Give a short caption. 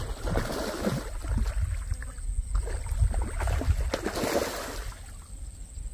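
A hooked rohu of about three to four kilos thrashing and splashing at the surface as it is hauled in to the bank, in irregular bursts. A steady low wind rumble on the microphone runs under it.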